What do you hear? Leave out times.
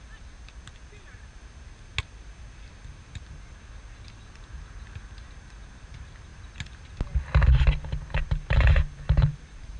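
Beach volleyball play: a few sharp slaps.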